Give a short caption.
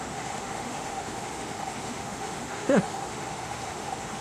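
Steady hiss and hum of an aquarium's water pump and moving water.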